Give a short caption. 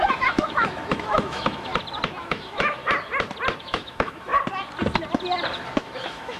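Children's voices calling out wordlessly while they play on a garden lawn, with bird trills and scattered clicks, over a steady high tone that runs throughout.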